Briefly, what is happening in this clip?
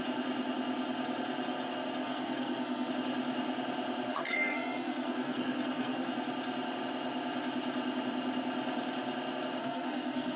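Wood lathe motor running steadily with a constant hum, with a few faint clicks and knocks from work at the spinning piece.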